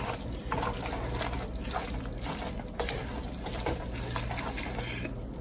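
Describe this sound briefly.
Spaghetti in a creamy carbonara sauce stirred in a nonstick skillet with a slotted spatula, with pasta water poured in from a glass measuring cup. The wet noodles slosh, and the utensil clicks against the pan a few times.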